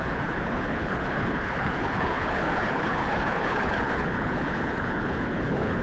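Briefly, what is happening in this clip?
Loud, steady wind and riding noise on the microphone of a camera carried on a moving bicycle in street traffic.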